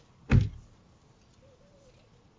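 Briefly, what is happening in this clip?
Toyota Hilux pickup's door slammed shut.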